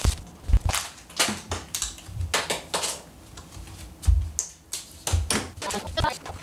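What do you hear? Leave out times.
An irregular run of knocks, clicks and clatter: household items such as bottles, tools and utensils being picked up and set down on a kitchen counter and in the sink while it is tidied.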